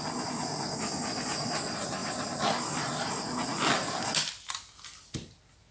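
Handheld butane torch flame hissing steadily, then the hiss stops with a sharp click about four and a half seconds in.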